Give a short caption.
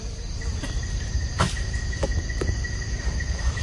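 Forest ambience: a steady high insect drone.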